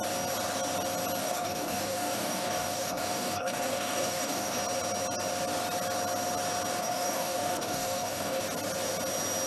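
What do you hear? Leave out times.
Vacuum cleaner motor running steadily.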